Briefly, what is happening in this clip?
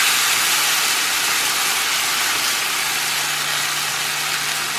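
Buffalo sauce and chicken pieces sizzling in a hot frying pan: a loud, steady hiss from the sauce as it cooks down.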